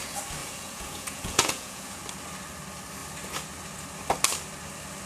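Partly filled plastic water bottle being handled in the hands, giving a few short clicks and crinkles over a steady low hum.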